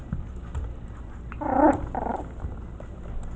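A five-week-old Maltese-mix puppy gives a short, wavering play growl about one and a half seconds in. Muffled bumps and rustling from puppies playing close by run underneath.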